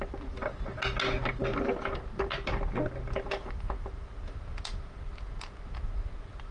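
Wooden toy train engines handled in the hands and knocking against each other: a quick flurry of clicks and light knocks through the first half, then a few scattered single clicks.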